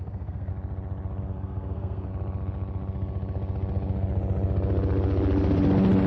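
Helicopter fly-by: the rotor blades chop in a steady rhythm over an engine hum, quiet at first and growing steadily louder as the helicopter comes closer.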